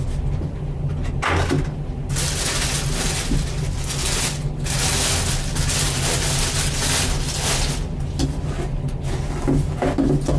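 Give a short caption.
Cardboard box being handled and opened by hand: scattered knocks and taps, with stretches of scraping and rustling, over a steady low hum.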